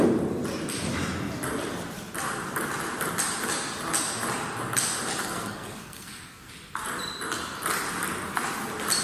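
Table tennis ball clicking off the bats and the table in rallies, a sharp tick about every half second, over steady background noise of the hall. The ticks stop for a short lull about five and a half seconds in, then start again.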